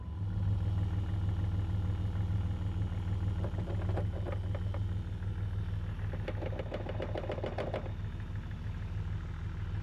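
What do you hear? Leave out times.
A 2003 Jeep Grand Cherokee engine cranks briefly, starts and runs at a steady idle, with two stretches of rapid clicking.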